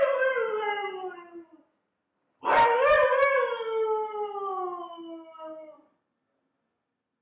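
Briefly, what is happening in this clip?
Husky howling: two long howls, each starting high and sliding steadily down in pitch.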